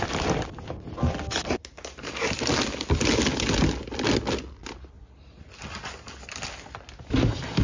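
Clear plastic zip bags of baby towels and clothes crinkling and rustling as they are handled and packed into a plastic drawer, quieter for a couple of seconds past the middle, then a single loud thump near the end.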